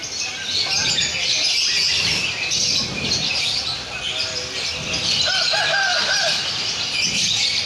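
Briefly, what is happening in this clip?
Many caged lovebirds chirping at once in a dense, high-pitched chatter, over a murmur of people's voices.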